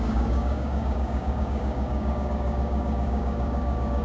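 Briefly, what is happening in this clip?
EMD GP9 diesel-electric locomotive running at close range. Its engine gives a deep, steady throb, with a higher whining tone that slowly rises and falls.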